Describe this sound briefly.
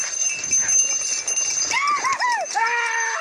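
Men's loud hollering and rising-and-falling shouts, urging on a pair of running bulls that drag a wooden sled. The calls come in repeated bursts over a faint steady high whine.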